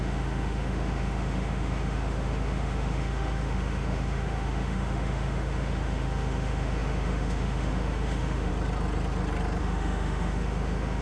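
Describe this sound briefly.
John Deere 3033R compact tractor's three-cylinder diesel engine running steadily as the tractor drives along, heard from the operator's seat.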